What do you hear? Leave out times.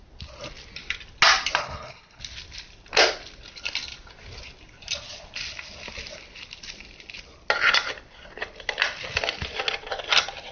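Handling of a Canon VI-L rangefinder camera as a lens is fitted to its mount.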